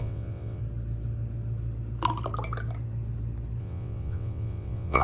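Milk sharbat poured in a stream into a glass: liquid splashing and dripping, with short glassy sounds about two seconds in and again near the end, over a steady low hum.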